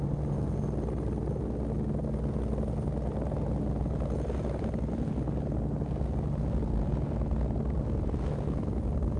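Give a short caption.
Helicopter flying low and coming in to a hover.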